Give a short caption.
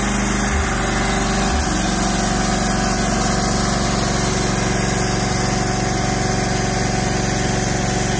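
Briggs & Stratton PP20 20 kW natural-gas standby generator running steadily just after its first start, unloaded at low speed.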